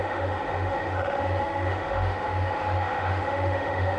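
Steady low electrical hum with a faint hiss, pulsing lightly in level: background noise of the recording between spoken lines.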